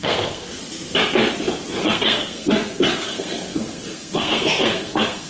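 Cardboard shoe box and sneaker being handled: a string of irregular light knocks, taps and rustles as a shoe is set into its box.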